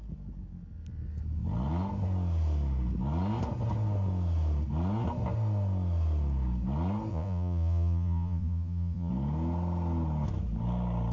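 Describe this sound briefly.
Skoda Octavia's tuned exhaust, with the resonator removed and a vacuum exhaust valve fitted, as the engine is revved repeatedly.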